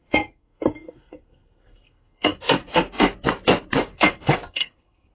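Hammer striking a seal driver held in the bore of a heated aluminium Lambretta mag flange, driving an oil seal home: two separate blows, then a quick even run of about a dozen taps, roughly four or five a second.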